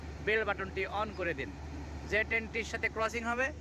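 A man talking over the steady low rumble of a passenger train rolling past.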